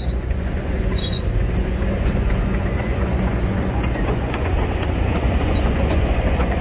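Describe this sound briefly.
Heavy earthmoving machinery at work: bulldozer and dump-truck diesel engines running with a steady low drone, with a few sharp knocks and several short high-pitched squeaks.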